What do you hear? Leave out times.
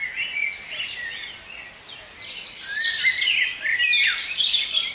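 Several wild birds chirping and twittering in quick clustered bursts of high, rapidly gliding notes that come and go.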